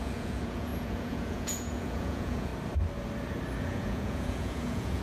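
Star SR-32J Type N sliding head CNC lathe running behind its closed guard, giving a steady mechanical running noise. A sharp click comes about one and a half seconds in, and a short low thud about three seconds in.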